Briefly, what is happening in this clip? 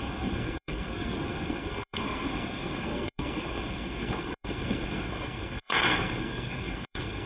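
Coloured pencil scratching steadily across paper as a drawing is coloured in.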